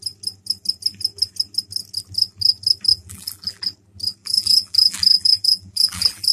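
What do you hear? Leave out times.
Two-spotted crickets chirping their mating call.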